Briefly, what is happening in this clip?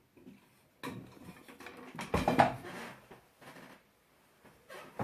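Wooden parts of a clothes drying rack being handled and fitted.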